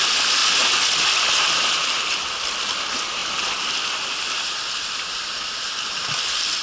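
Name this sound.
rushing water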